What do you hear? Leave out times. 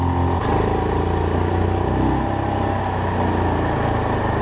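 ATV engine running under way, its pitch rising and falling with the throttle.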